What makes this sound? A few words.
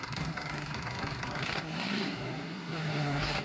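thresher motor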